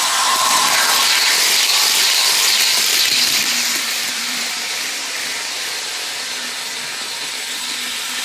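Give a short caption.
H0-scale Liliput Stadler KISS model train running on its track, a steady rushing mechanical noise from its wheels and motor mixed with the running sound played by its ESU sound decoder.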